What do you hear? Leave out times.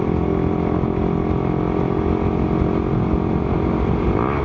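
Motorcycle engine running steadily at cruising speed, with a rushing noise underneath.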